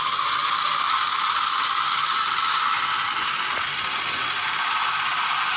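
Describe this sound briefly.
Light clicks and taps as matchboxes are handled and set on the hitch of a home-made RC model tractor.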